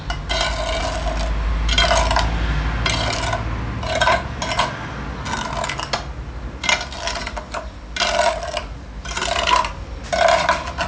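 Wet cement render being scraped and rubbed over the inside wall of a cement bonsai pot, in irregular strokes about once a second.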